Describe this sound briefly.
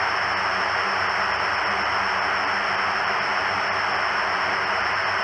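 KC-130J Super Hercules's four Rolls-Royce AE 2100D3 turboprop engines and propellers running while the aircraft taxis: a steady, loud drone with a thin high whine over it.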